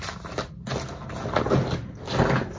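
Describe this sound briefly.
Rustling and crinkling of cross-stitch projects being handled and set aside, in several irregular bursts.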